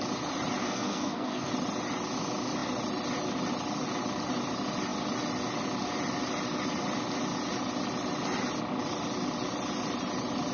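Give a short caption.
Airbrush spraying a flow coat of clear thinned with reducer onto a plastic model car body: a long, steady hiss of spray over a steady mechanical hum.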